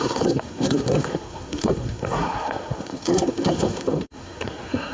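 Handling noises from a mesh landing net with a trout in it: irregular clicks, knocks and rustles as the fish is worked out of the net on the boat deck.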